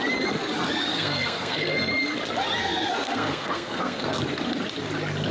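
Water pouring steadily from a pipe into a plastic tub, with splashing as pork is rinsed by hand in a metal basin. A thin, high whistling call sounds over it through the first few seconds.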